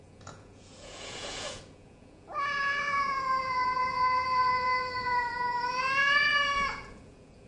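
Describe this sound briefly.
Tabby cats facing off, one yowling.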